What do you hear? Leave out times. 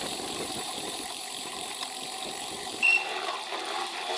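Riding a Brompton folding bicycle: wind and road noise.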